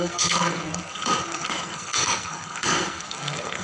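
A metal ladle stirring watery bottle-gourd curry in a metal pot: wet sloshing broken by about six sharp knocks of the ladle against the pot.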